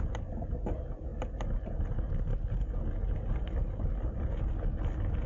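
Bicycle tyres rolling over a gravel road: a steady low rumble with many small clicks and ticks from stones and the bike's rattles.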